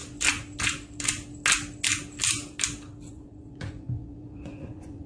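Hand-twisted metal pepper grinder grinding black peppercorns in quick twists, a rasping grind about two and a half strokes a second that stops about three seconds in. A faint steady hum runs underneath.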